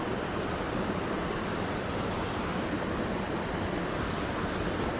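Small creek rushing steadily over rocks and a little cascade.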